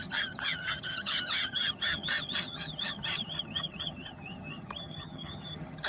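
Rapid high-pitched chirping, about four to five chirps a second, which turns into a wavering whistle-like tone about one and a half seconds in and a short steady tone near the end.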